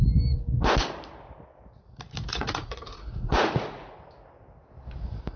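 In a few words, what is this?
rifle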